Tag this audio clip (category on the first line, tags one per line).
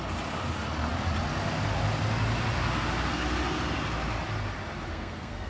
Sound effects > Vehicles
transportation
vehicle
bus